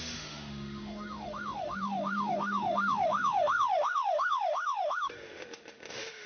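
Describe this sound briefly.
Motorcycle engine accelerating, its pitch climbing steadily.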